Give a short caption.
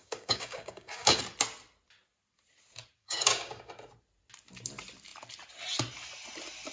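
Handling noises from unpacking takeaway food: a thin plastic carrier bag crinkling and rustling, and plastic food containers and a cup being set down with a series of knocks and thunks.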